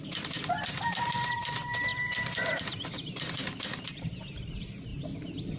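Chicken pecking feed from a plastic cup: sharp, irregular taps, fairly quiet. A faint steady tone is held for about two seconds, starting about a second in.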